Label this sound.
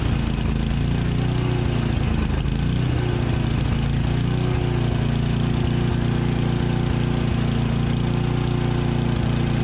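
snowblower engine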